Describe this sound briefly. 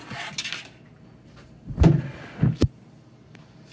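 MDF boards and clear acrylic pieces being lifted off a table saw top and set down.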